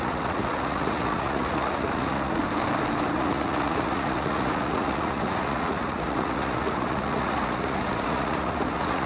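Steady road noise of a car driving on a wet highway in heavy rain, heard from inside the cabin: an even hiss and rumble of tyres on the wet road and rain on the car, with no breaks.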